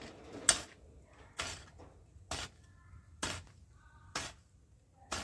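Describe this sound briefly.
Long-handled garden hoe chopping into dry soil.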